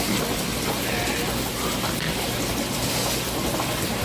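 Pork chops frying in a skillet, a faint steady sizzle, with one light click about two seconds in.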